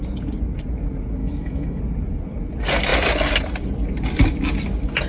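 Steady low rumble inside a car, with handling noises of food and drink: a brief rustle about two and a half seconds in, then two light knocks.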